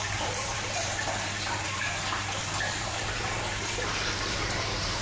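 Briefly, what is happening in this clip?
Aquarium water trickling and bubbling from the tank filtration, over the steady low hum of a pump.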